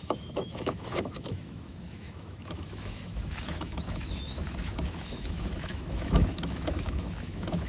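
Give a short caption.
Kayak paddling on the water.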